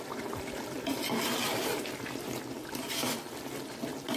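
A wooden-handled spatula stirring wet, boiling rice in an aluminium pot, with sloshing and scraping against the pot; three louder strokes stand out. This is the stage where lemon juice is mixed into the biryani rice once it has started to cook.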